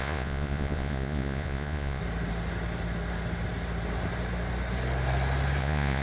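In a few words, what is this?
truck engine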